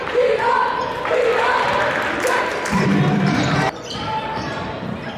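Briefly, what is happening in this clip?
A basketball being dribbled on a gym floor, with crowd and bench voices in the gym.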